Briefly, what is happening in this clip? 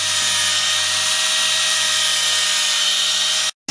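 An angle grinder with a foam-backed polishing pad runs with a steady whine against a steel knife blade.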